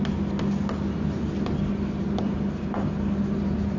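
Chalk writing on a chalkboard: faint, irregular taps and scratches as letters are written, one sharper tap about three seconds in. A steady low hum lies underneath.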